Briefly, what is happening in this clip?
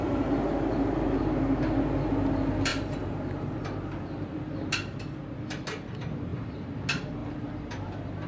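Metal hand tools clinking and tapping, a dozen or so sharp, irregular clicks, as a wrench works at a motorcycle's rear axle and chain adjuster.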